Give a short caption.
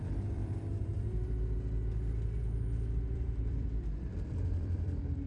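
Engine and drivetrain of a Go-Ahead London SEN52 double-decker bus heard from inside the passenger saloon: a steady, loud rumble with engine tones that rise and fall as the bus drives along.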